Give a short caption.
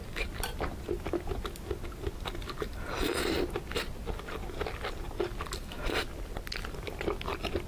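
Close-miked chewing of sukiyaki beef and tofu, with many small wet mouth clicks.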